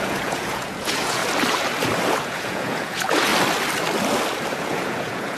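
Waves washing onto a shore: a rush of surf that swells and eases several times.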